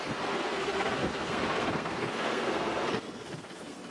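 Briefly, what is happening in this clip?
Strong wind buffeting the microphone over the rushing sea between two ships steaming side by side.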